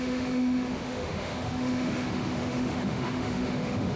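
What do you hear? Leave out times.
Berlin A3-type small-profile U-Bahn trains in an underground station, wheels rumbling on the rails.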